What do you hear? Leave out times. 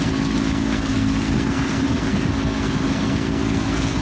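Boat motor running steadily, a constant hum that holds one pitch, over a continuous rushing noise.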